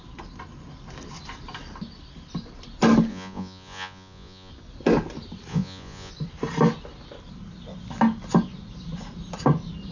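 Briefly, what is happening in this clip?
Small metal carburetor and fuel-tank parts being handled and set down on a hard surface: scattered sharp clicks and knocks.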